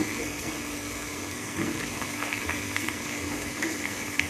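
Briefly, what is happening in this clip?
Hot oil sizzling low and steady around chilli-masala-coated cauliflower pieces as they are lifted out with a wire strainer, with small scattered crackles; the pieces are fully fried.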